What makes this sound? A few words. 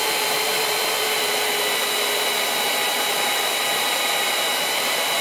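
circular saw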